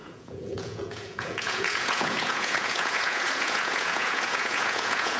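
Audience applause in a hall, starting lightly about half a second in and swelling to full, steady clapping about one and a half seconds in.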